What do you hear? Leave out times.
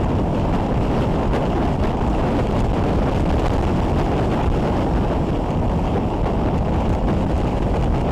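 Wind rushing over the microphone of a motorcycle-mounted camera at road speed, with the motorcycle's engine and tyre noise running underneath.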